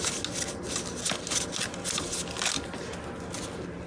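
Stack of paper tags in a handmade hinge journal tapped square and handled: a quick run of crisp papery rustles and taps over the first three seconds or so, then quieter.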